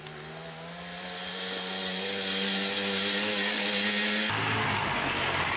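Suzuki JR50 kids' dirt bike, a small single-cylinder two-stroke, running under throttle with its engine note rising slowly. About four and a half seconds in, the sound turns louder and rougher as the bike comes up close.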